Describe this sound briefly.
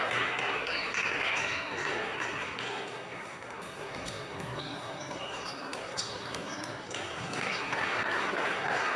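Table tennis balls clicking off bats and tables at many tables in play, over a murmur of voices in a large hall.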